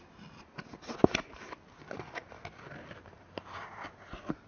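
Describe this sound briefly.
Hands handling a cardboard cologne sample card and the small glass vial inside it: scattered rubs, scrapes and clicks.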